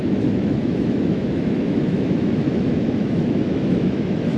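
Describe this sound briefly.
A steady, low rumbling noise with no distinct events.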